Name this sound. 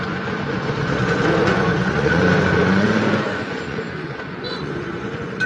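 vehicle engine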